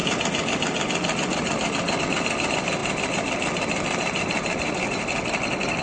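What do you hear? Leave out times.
Homemade miniature double-acting piston steam engine running fast on steam, a rapid, steady mechanical clatter from the piston and flywheel, over the steady hiss of the gas torch heating its boiler.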